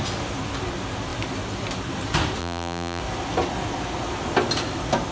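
Steady whir of running workshop machinery, with a few separate sharp clicks and knocks, the loudest about two and a half and four and a half seconds in.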